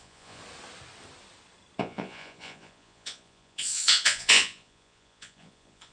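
A drinking glass being fetched and handled: a few light knocks and clinks, then a louder clatter of knocks lasting about a second, some two-thirds of the way through.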